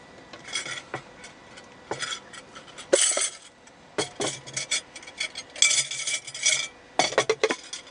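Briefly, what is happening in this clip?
Irregular clinks and knocks of small hard objects being handled, some ringing briefly, over a faint steady hum.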